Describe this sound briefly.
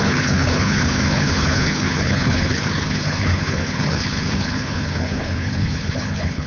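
Microlight aircraft's propeller engine running on the ground.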